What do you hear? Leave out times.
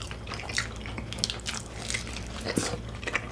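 Two people chewing hamburgers close to the microphone: many small wet mouth clicks and smacks.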